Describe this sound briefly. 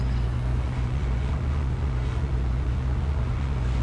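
A steady low electrical hum with an even hiss over it.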